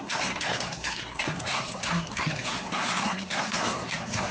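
Koi splashing and churning at the surface of a pond as a crowd of them jostle to feed, in short irregular splashes several times a second.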